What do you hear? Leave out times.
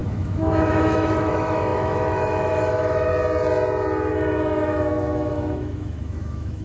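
Freight diesel locomotive's multi-chime air horn sounding over the low rumble of the train: a few short blasts.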